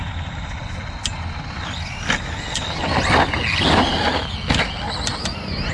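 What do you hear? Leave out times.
Brushless electric RC short-course trucks (Traxxas Slash 2WD VXL) driving laps on a dirt track.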